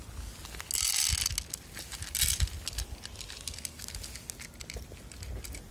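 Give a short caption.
Cats crunching dry kibble from plates: a scatter of small crunches and clicks.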